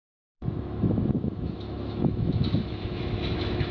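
Wind buffeting the microphone, a rumbling noise that starts abruptly about half a second in and carries on unevenly.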